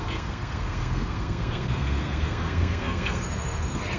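Players shouting to each other across a football pitch, faint and distant, with a few short calls near the end, over a steady low rumble.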